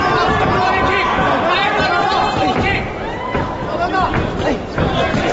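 Untranscribed voices around a kickboxing ring, with scattered thuds of strikes and footwork on the canvas. Near the end a sharp smack as a high roundhouse kick lands on a raised guard.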